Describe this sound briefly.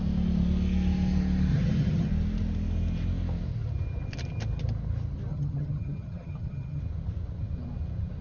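Low, steady rumble of vehicle engines working on a rough dirt road.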